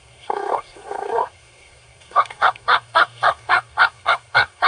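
Turkey calling: two short calls under a second in, then a fast even run of yelps, about four a second, starting about two seconds in.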